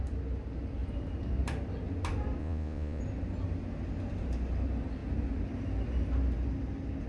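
Steady low rumble of room noise, broken by two sharp clicks about half a second apart some one and a half seconds in, from screwdrivers and screws working on the opened metal chassis of an all-in-one computer.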